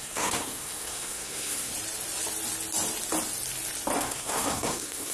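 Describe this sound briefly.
Onions and spice masala sizzling steadily in hot oil in a kadai.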